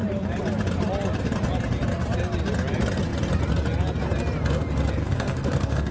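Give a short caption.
Classic cars and hot rods driving slowly past with their engines rumbling over crowd chatter.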